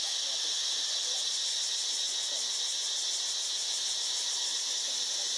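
Steady, high-pitched insect chorus, with a faint fast pulsing in its highest part through the middle of the stretch.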